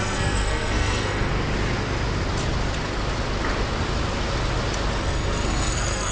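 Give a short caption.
Steady city street traffic, with buses and cars passing on the road.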